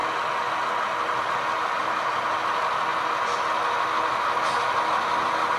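HO scale model diesel locomotives running past with their sound decoders playing a steady diesel engine drone through small onboard speakers. A couple of faint ticks come in around the middle.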